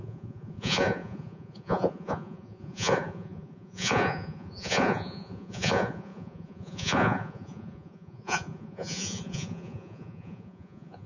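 A chef's knife chopping an onion on a bamboo cutting board: about ten sharp knocks of the blade against the wood, unevenly spaced at roughly one a second.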